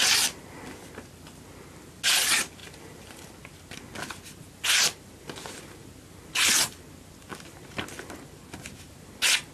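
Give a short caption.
Cold Steel Voyager folding knife slicing through a sheet of paper in a paper-cutting sharpness test, about twenty cuts, each a short hiss of blade through paper.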